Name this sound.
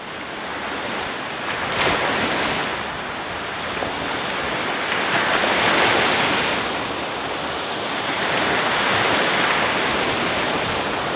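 ocean waves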